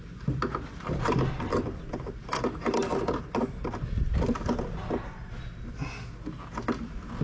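Irregular clicks, knocks and metallic clinks of hands and tools working at the wiring and terminals of a combine's ignition switch, over a low rumble.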